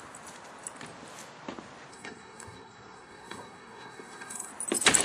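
Light metallic jingling with soft footsteps, from a dog walking at heel on a paved path. A short, louder burst of high-pitched sound comes near the end.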